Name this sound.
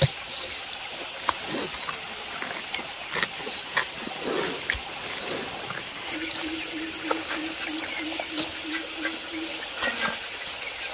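insects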